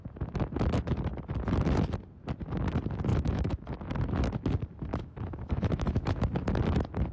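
Loud, gusty wind buffeting a phone's microphone on the open top deck of a moving tour bus, with vehicle noise underneath.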